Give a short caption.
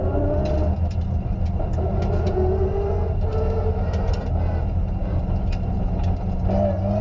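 In-cabin sound of a BMW 325 Group A rally car's straight-six engine running steadily, its revs rising and falling several times as the car accelerates and slows, with scattered short clicks and rattles.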